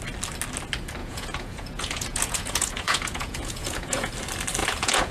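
Clear plastic bag crinkling and crackling as it is handled and embroidery floss is slid into it, with a sharp crackle about three seconds in and a louder flurry near the end.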